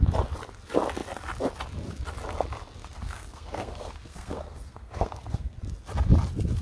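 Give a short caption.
Irregular footsteps on gravelly dirt: a Senepol bull's hooves and the steps of a person walking close behind it.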